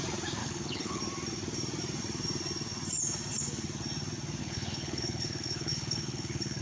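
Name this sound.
vehicle engine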